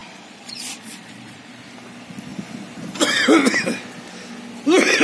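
Two short bursts of a person's voice, about two and a half and four and a half seconds in, over a quiet background.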